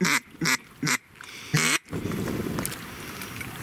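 A run of loud duck quacks, about two and a half a second, each dropping in pitch, that stops about halfway through; a soft hiss follows.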